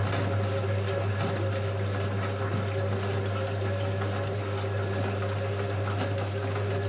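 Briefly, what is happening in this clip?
Siemens Siwamat 285 front-loading washing machine hums steadily as its drum turns.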